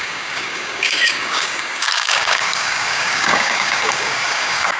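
Aluminium foil wrapped around a roasted sweet potato crinkling as it is handled, in short rustles, the loudest about two seconds in, with a few light clicks after.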